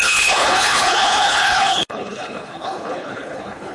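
A group of men shouting and cheering, with long held yells. About two seconds in it cuts off suddenly to quieter crowd chatter.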